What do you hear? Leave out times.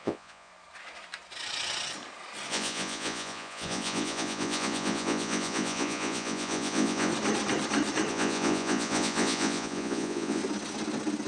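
Steel chisel blade rubbed rapidly back and forth on a flattened beach stone, a gritty scraping of metal on abrasive stone as the rusty bevel is ground.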